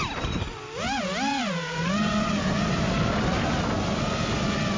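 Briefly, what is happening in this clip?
FPV racing quadcopter's brushless motors and propellers whining, as heard on the drone itself.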